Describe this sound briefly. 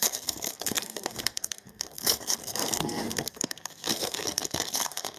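Foil trading-card pack being torn open by hand, its metallic wrapper crinkling and crackling as it is peeled back and crumpled, in a fast, irregular run of crackles and rustles.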